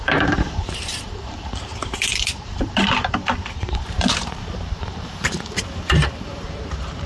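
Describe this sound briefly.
A large plastic jar being handled.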